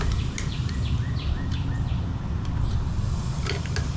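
A few sharp metal clicks as needle-nose pliers work the brake shoes and springs of a Suzuki FA50 moped's rear drum brake, over a steady low hum, with short falling bird chirps in the background.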